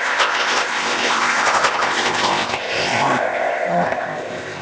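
Rally car driving flat out past at close range, with a loud rush of tyre and road noise as it goes by. In the second half the engine note climbs in pitch, breaking and climbing again through gear changes as it accelerates away.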